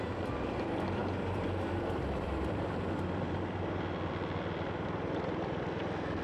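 Steady vehicle running noise with road and wind rumble as it travels along, with one sharp click at the very start.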